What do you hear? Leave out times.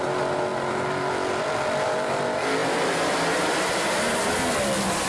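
Two drag racing cars' engines running at the starting line.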